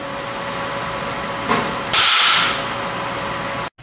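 A Magnetform capacitor bank discharging 3.2 kJ through a single-turn shearing coil: a faint click, then one loud sharp bang about two seconds in as the aluminium blank is driven into the die and sheared. A steady electrical hum sits under it.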